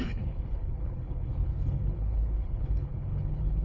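A car's engine and road noise inside the cabin as it drives along: a steady low rumble.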